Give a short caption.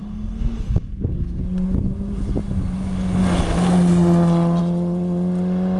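Mitsubishi Lancer Evolution rally car's turbocharged four-cylinder engine passing close at speed.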